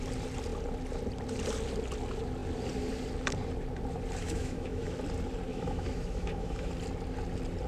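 Hanse 455 sailing yacht under engine: a steady inboard diesel drone with the wash of water and wind noise, and a single sharp click about three and a half seconds in.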